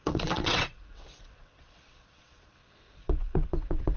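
A burst of plastic clatter about a third of a second in as a hinged plastic ink pad case is set down and opened, then a quick run of sharp taps near the end as a clear acrylic stamp block is pressed repeatedly onto the ink pad to ink it.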